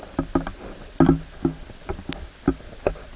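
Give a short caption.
Muffled knocks and clicks, scattered and irregular, heard through a camera submerged under the ice, over a low steady rumble.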